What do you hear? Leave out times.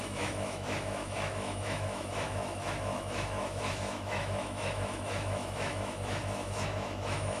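Whirlpool FL 5065 front-loading washing machine in its 600 rpm spin: a steady motor hum with a regular pulsing from the turning drum.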